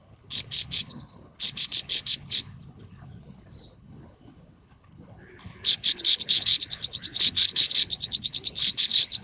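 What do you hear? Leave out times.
Nestling songbirds begging in the nest.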